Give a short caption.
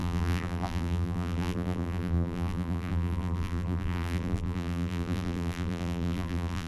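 Small outrigger fishing boat's engine running steadily while underway, a low, even rumble.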